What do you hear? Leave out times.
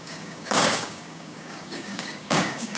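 A skipping rope slapping a tiled floor as a child jumps rope.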